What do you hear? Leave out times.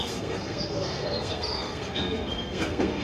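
Small birds chirping, a scatter of short high chirps repeated many times over a faint steady background noise.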